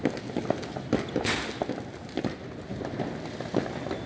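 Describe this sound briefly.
Fireworks going off: many irregular bangs and pops over a steady crackling background.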